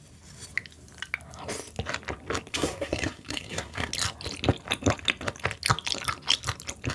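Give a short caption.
Close-miked chewing of raw sturgeon sashimi: wet, squishy mouth sounds made of many quick, irregular clicks and smacks.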